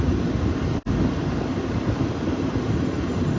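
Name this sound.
car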